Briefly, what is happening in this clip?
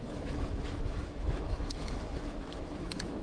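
Mountain bike descending a trail: wind rumbling on the microphone and tyres on dirt, with scattered clicks and rattles from the bike over bumps.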